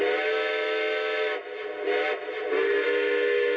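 Lionel O-scale Southern Pacific Cab Forward model locomotive's Legacy sound system blowing its recorded steam whistle through the onboard speaker: a loud chord of several tones at once, sounded in three blasts with short breaks about one and a half and two and a half seconds in.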